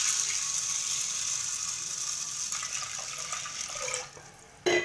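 Water poured in a steady stream from a vessel into a pressure cooker full of red kidney beans, splashing, until it tails off about four seconds in. A single sharp knock follows near the end, the loudest sound here.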